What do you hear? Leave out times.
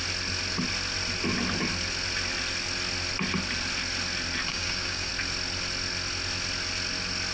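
Boat's outboard motor running at a steady speed under load while towing a jet ski, with water churning in the wake.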